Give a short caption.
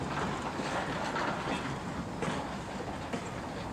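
Replica 1860s American-type (4-4-0) steam locomotive approaching and passing at low speed.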